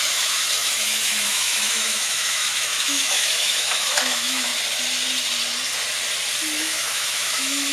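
Small electric motors of battery-powered toy trains whirring steadily as they run on plastic track.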